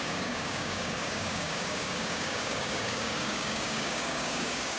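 Off-road SUV driving through a muddy water pit: its engine running under load beneath a steady, loud rush of churned and splashing water and mud.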